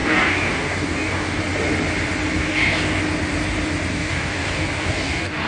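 Steady mechanical rumble with a constant low hum, like machinery or a large motor running; the hiss over it thins slightly about five and a half seconds in.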